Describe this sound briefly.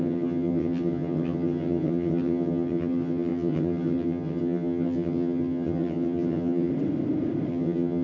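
Jet airliner cabin noise in flight: a steady, even rush of engine and airflow noise heard through the fuselage, with a few faint ticks.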